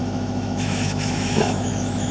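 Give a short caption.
Hot air rework gun running, its blower giving a steady hum with a few fixed tones.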